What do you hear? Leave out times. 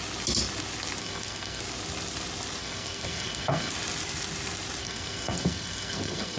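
Beaten egg sizzling as it sets in a hot frying pan beside sautéed vegetables, a steady frying hiss. A few light clicks of a silicone spatula against the pan stand out now and then.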